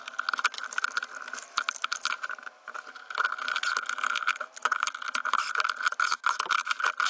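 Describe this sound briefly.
Hand-work clicks, rattles and scrapes of electrical hardware: cable, duplex outlets and a plastic wall box being handled and fitted, and a wall plate set in place.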